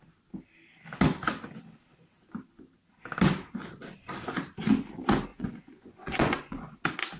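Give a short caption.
Cardboard packaging being handled and opened: scattered clicks, taps and knocks from the box and its flaps.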